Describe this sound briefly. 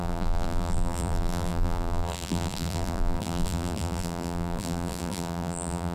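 Woodland ambience: a steady low rumble of wind on the microphone.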